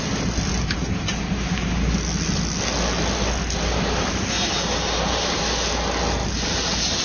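Sport-fishing boat under way: a steady engine drone with a loud rushing noise of wind and water over it.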